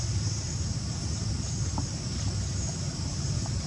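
Steady shrill chorus of insects in the background over a low rumble, with a few faint ticks.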